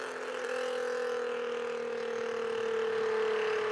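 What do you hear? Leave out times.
Sports car engines accelerating away one after another, each rising in pitch through the gears with short drops at the shifts, among them a white Nissan 300ZX and an Infiniti G coupe.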